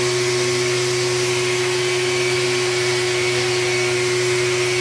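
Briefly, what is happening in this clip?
A hand-held saw blade cutting through the thin wooden holding tabs left on a CNC-cut cutting board, in bursts of quick rasping strokes with pauses.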